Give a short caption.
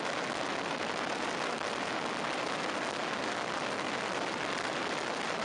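Dense, unbroken barrage of ground-fired firecrackers, so many detonations that they merge into one steady crackling din with no pauses.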